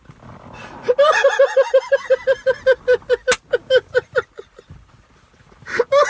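Men laughing hard in rapid, high-pitched 'ha-ha-ha' pulses, about five a second, starting about half a second in, breaking off for a moment past the middle and starting up again. One sharp smack cuts through the laughter partway through.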